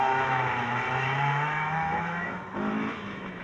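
Rally car engine held at high revs on a loose gravel stage, its note fairly steady with a slight waver, then fading; a second, lower engine note comes in briefly near the end.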